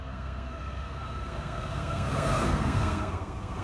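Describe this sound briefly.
A diesel-hauled freight train of cement tank wagons passing close by.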